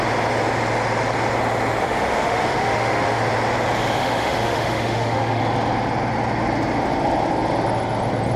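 Bizon Z040 combine harvester's diesel engine running steadily, with a constant low hum, heard close up at the open engine compartment.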